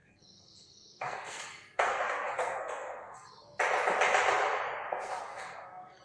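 Chalk scraping across a blackboard in three drawn strokes. Each starts sharply and trails off, and the last is the longest and loudest.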